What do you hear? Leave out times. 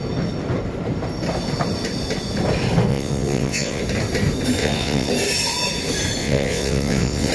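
Swiss passenger trains, double-deckers among them, rolling slowly over the points of a busy station approach.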